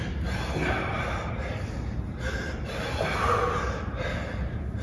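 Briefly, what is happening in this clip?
Heavy breathing from people working hard through weighted thrusters.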